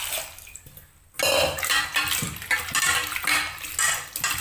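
Water pouring into a steel pot of cut potato sticks. The pour stops about a second in. From about a second and a half, a hand swishes and rubs the potatoes in the water, with repeated sloshing and clattering of the pieces against the pot.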